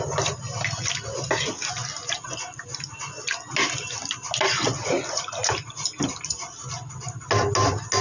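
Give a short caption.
A spoon stirring marinated chicken in a metal pot.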